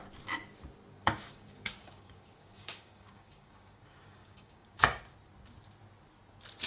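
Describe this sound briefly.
Chef's knife chopping green onions and celery on a bamboo cutting board.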